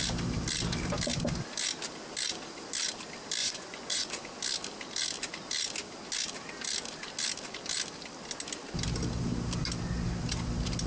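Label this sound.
ratchet wrench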